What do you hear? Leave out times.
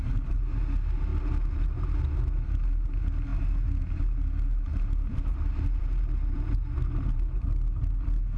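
Airflow over a wing-mounted camera on a Wills Wing Falcon 3 hang glider in flight: steady, loud, low-pitched wind noise with no breaks.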